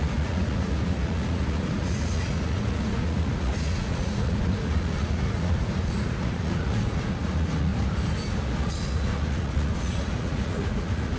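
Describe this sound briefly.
Loaded covered hopper cars of a freight grain train rolling past: a steady, loud rumble of steel wheels on rail, with brief high-pitched wheel screeches several times.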